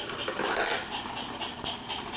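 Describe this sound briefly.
Battery-powered toy train running.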